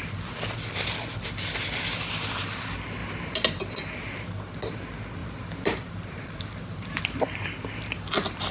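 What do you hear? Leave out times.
Close-up eating sounds: chewing, with a metal fork and knife clicking and scraping against a plate now and then.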